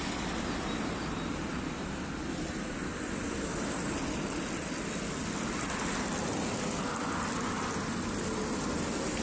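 Steady road traffic noise as cars pass along a wide multi-lane road.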